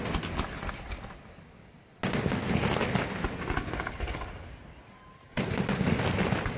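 Fireworks going off in volleys: two fresh salvos, about two and five and a half seconds in, each opening with sharp bangs and trailing into dense crackling that fades away.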